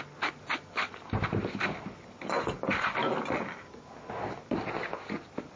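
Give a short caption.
Dirt bike seat foam being hand-sanded with a small abrasive pad.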